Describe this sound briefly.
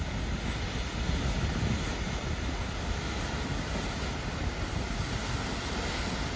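Cruise ferry Viking Gabriella passing close by through broken sea ice.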